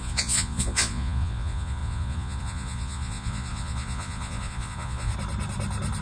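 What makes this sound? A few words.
marker pen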